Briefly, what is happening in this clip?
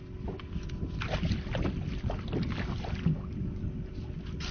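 Wind rumbling on the microphone over water splashing and sloshing as a hooked redfish is fought close in, with scattered short knocks and clicks.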